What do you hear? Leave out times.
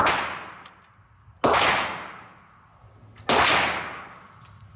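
Firearm shooting at a range.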